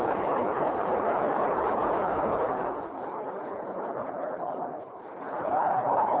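A rushing, rumbling wind sound with no clear pitch and little top end, easing off in the middle and swelling again near the end.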